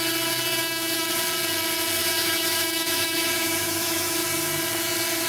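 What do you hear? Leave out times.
Steady, even-pitched whine of a quadcopter drone's propellers and motors in flight, holding one pitch throughout.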